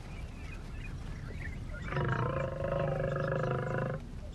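A large carnivore's call at the kill: one harsh, pitched call with a fast rippling flutter, lasting about two seconds and starting about two seconds in.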